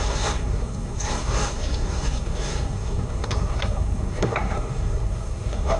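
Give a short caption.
Irregular small metallic clicks, taps and scrapes from a screwdriver working on a brass deadbolt and doorknob lock hardware, coming in clusters with short gaps between.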